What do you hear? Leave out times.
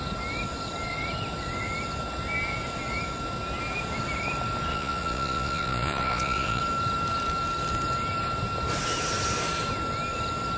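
Night insects and frogs calling.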